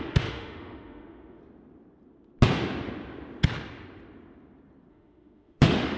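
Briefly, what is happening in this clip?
Consumer canister aerial shells fired in sequence from a fused rack: sharp bangs, each trailing off in a long rolling echo.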